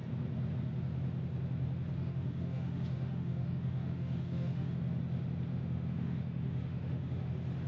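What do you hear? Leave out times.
A boat's engine running with a steady low drone, heard from on board a small boat, with an even hiss above it.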